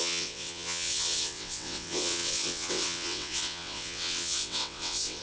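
Washed rice being pushed by hand out of a plastic bowl into a pot of tomato stew: soft, irregular wet patters as it drops into the sauce, with a couple of sharper clicks about one and a half and two and a half seconds in.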